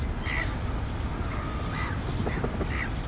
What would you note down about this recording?
place revisited on a Sunday afternoon in spring, too much wind. (Sony PCM D50, DPA4060)